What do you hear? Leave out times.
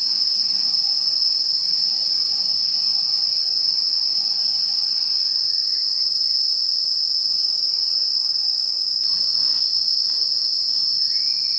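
Insects trilling in a steady, continuous, high-pitched chorus, cricket-like.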